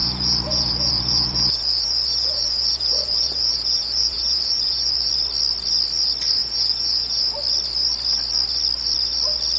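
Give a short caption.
Crickets chirping steadily in a fast, even pulsing trill at night.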